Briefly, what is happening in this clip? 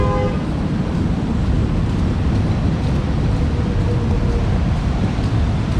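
Road traffic of cars and trucks driving on wet, slushy streets, with a steady heavy rumble.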